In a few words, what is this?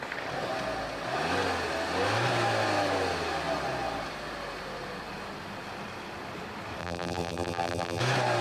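car engine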